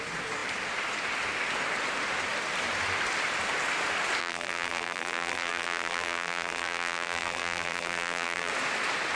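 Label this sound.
audience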